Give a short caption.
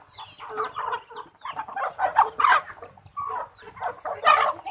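A flock of chickens clucking and calling while they feed.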